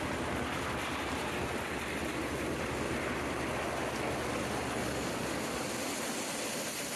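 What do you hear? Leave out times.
A John Deere 43 corn sheller running as it shells ears of popcorn, a steady loud rattle and rush of ears, kernels and cobs going through the machine, driven by a John Deere 720 two-cylinder tractor.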